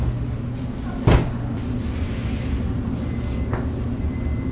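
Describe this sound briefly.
Food-stall work sounds.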